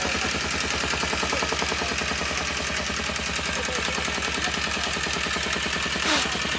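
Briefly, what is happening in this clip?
Petrol tamping rammer (jumping-jack compactor) running and pounding dirt fill, its small engine driving a rapid, steady machine-gun-like hammering of the foot on the ground.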